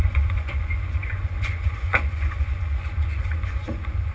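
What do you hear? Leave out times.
Steady low rumble of a Luhrs sportfishing boat running, with wind and water noise.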